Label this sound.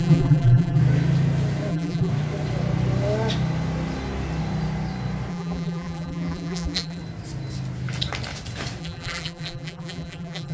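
vehicle engine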